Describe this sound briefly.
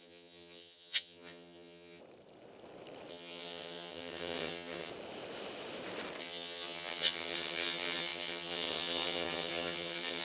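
Vectorglide Butterknife skis running through deep fresh powder, with wind rushing over a goggle-mounted camera's microphone; the rushing swells and eases with speed.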